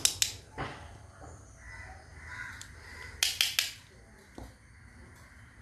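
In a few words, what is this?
toy cutlery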